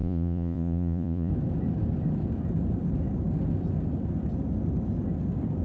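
Airbus A320 on its takeoff roll, heard from inside the passenger cabin: a loud, steady, deep rumble of the engines at takeoff thrust and the wheels running on the runway.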